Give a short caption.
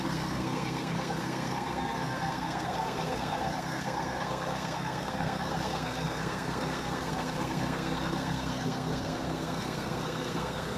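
Hand-operated flail mower's 8 HP single-cylinder petrol engine running steadily at working speed while its flail rotor mulches tall grass.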